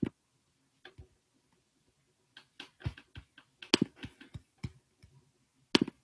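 Scattered sharp clicks and taps of a computer mouse and keyboard, a few at first, then a quick cluster in the middle, as a screen share is being started.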